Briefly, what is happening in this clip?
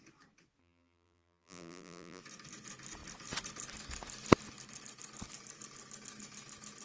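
Small Stirling engine driving a Wilesco M60 toy hacksaw by a string belt, making a fast, even mechanical clatter as the saw frame runs back and forth.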